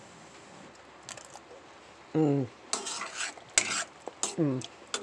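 A metal spoon stirring and scooping thick cranberry chutney in a steel pot, scraping and clinking against the pot, with one sharper click about three and a half seconds in. Twice a short hum from the voice, falling in pitch.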